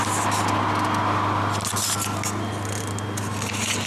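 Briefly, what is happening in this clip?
Paper-foil alcohol wipe packets being handled.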